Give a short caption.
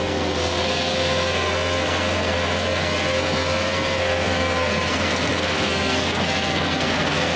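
Diesel engine of heavy construction equipment running steadily under work, a constant low drone with a few held tones above it.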